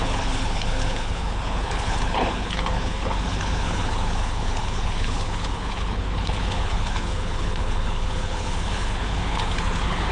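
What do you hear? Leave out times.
Cat 568 shovel logger's heavy diesel engine running steadily, with a few sharp knocks on top.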